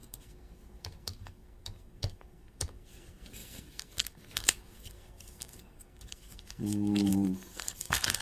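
Foil trading-card pack wrappers being torn open and crinkled by hand, with scattered crackles and clicks, and a longer, louder tearing rip near the end. A brief steady low hum sounds about three-quarters of the way through.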